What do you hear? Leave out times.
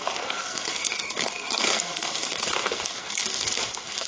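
Close, continuous rustling and crackling with many sharp snaps: dry brush, twigs and clothing rubbing right at the microphone as the hunters move.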